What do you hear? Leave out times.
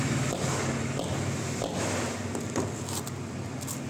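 A whole coconut in its husk being struck against a concrete floor.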